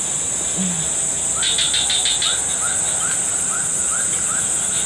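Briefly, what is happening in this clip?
Insects droning steadily and high in pitch.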